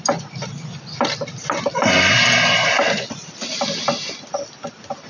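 A new plastic coil-on-plug ignition coil being worked down into its spark plug well by hand: a few sharp clicks and taps, then about a second of rubbing and scraping near the middle.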